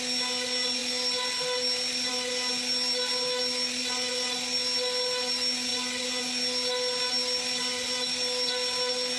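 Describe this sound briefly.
CNC router spindle whining at a steady high speed as its bit carves into a wooden door panel, a constant pitched hum with a hiss of cutting over it.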